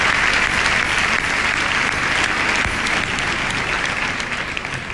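Audience applauding, with individual claps standing out, dying away near the end.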